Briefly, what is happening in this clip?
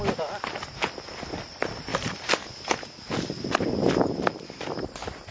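Footsteps of a person walking quickly downhill in sneakers on a dirt trail, dry leaves and twigs crunching underfoot, in a quick irregular patter of steps.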